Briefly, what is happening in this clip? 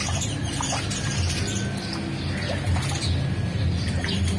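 Soft rustling and faint chirps from a duckling foraging among a plant's leaves, over a low steady hum.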